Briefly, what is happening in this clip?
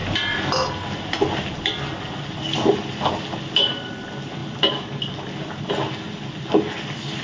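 Wooden spatula stirring carrots and chicken in a simmering sauce in a steel wok: a steady sizzle.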